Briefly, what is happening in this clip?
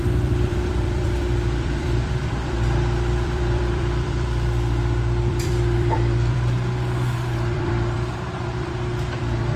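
Diesel engine of a long-reach excavator on a floating pontoon running steadily.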